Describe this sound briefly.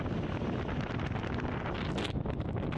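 A BTR-80 armoured personnel carrier's V8 diesel engine runs steadily as the vehicle drives along, heard from on top of the hull.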